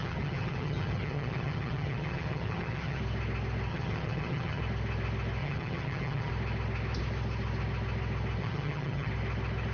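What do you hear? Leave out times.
Tractor engine idling steadily, with a few short sharp knocks over it.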